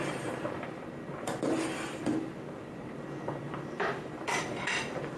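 Metal ladle clinking against the side of an enamel pot of boiling rice soup while it is stirred: a few light knocks about one and a half seconds in, then three sharper ringing clinks near the end, over the soft bubbling of the boil.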